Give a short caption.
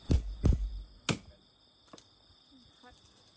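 Cleaver chopping on a chopping block.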